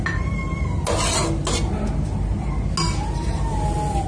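A metal spoon clinking and scraping against a metal pressure-cooker pot and a china serving plate while serving a stew: a light clink that rings briefly near the start, a short scrape about a second in, and a sharp clink at about three seconds that rings on, slowly falling in pitch.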